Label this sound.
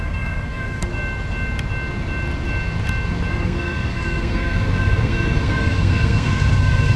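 freight train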